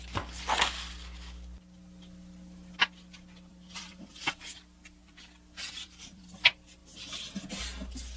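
Sheet of paper being folded in half by hand: a soft rustle and slide as the edge is brought over, then a few sharp ticks and light rubbing as the fold is pressed flat and creased.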